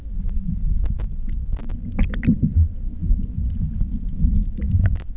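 Muffled underwater rumble heard through a GoPro's waterproof housing, with scattered clicks and crackles. It swells a little about three seconds in and again near the end.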